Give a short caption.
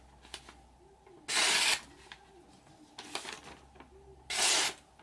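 A Saji VG10 Damascus gyuto chef's knife slicing through a sheet of newspaper held in the air.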